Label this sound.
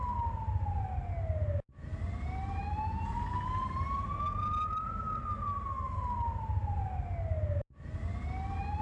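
siren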